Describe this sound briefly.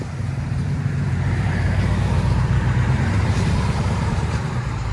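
1978 Ford LTD's V8 running through a straight-piped true dual exhaust with no mufflers.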